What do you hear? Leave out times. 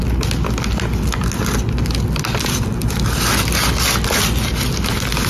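Paper bag and wax-paper wrapper crinkling and rustling in irregular bursts as a donut is unwrapped by hand.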